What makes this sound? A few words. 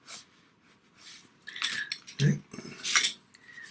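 pencil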